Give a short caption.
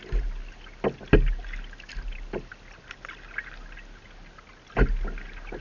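Paddling a Pelican Quest 100 kayak: paddle strokes with water dripping and splashing, broken by a few sharp knocks.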